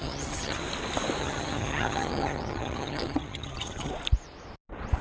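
Seawater sloshing and splashing right against a camera held at the surface in light surf, with scattered small splashes and knocks. The sound drops out for a moment about four and a half seconds in.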